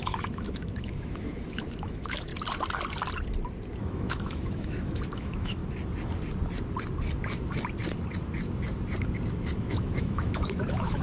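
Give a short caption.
Small knife scraping the scales off a freshly caught sea bream.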